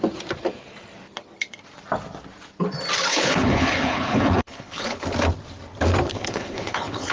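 Metal door handle clicking, then rustling of a bag and footsteps going down carpeted stairs, then a uPVC front door's lever handle turned with a clunk about six seconds in.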